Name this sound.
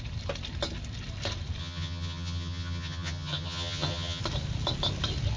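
frying egg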